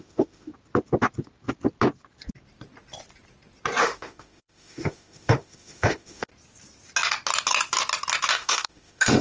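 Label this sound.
kitchen knife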